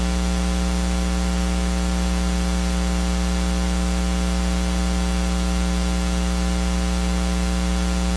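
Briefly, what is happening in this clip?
Steady 60 Hz electrical mains hum with its overtones and a faint hiss, unchanging throughout; the sound of the service itself is not picked up.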